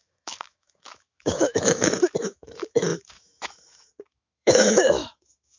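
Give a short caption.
A person coughing.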